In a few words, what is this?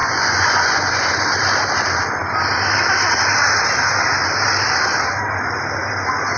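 water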